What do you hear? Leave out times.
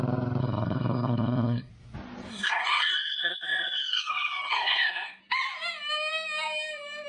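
A man gives two long, low howls at a chihuahua. The dog answers with high-pitched howls that rise and fall.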